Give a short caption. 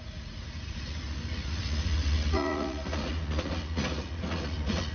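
Freight diesel locomotive's multi-chime air horn.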